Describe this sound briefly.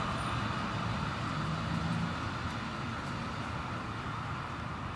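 Steady multi-lane road traffic with a Melbourne B2-class tram rolling past.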